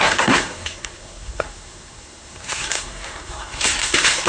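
Soft rustling of paper as a page of a picture book is turned by hand, a few faint swishes with a small tap in the middle.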